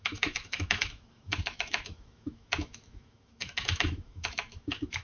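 Typing on a computer keyboard: several quick bursts of keystrokes with short pauses between them.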